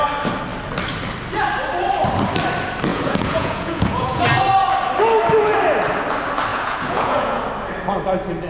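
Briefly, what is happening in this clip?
Futsal ball being kicked and passed on a hard sports-hall floor: several sharp knocks that echo in the large hall, mixed with players' unintelligible shouts and calls throughout.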